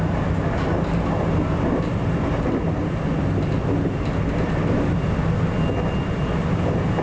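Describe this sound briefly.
JR West 521 series electric train running along the track, heard from the driver's cab: a steady rumble of wheels and running gear. Over it a faint high electric whine from the traction motors slowly rises in pitch as the train gathers speed.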